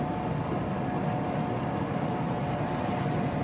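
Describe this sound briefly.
Scania 164L 480 V8 truck engine running steadily at cruise, with road noise, heard from inside the cab.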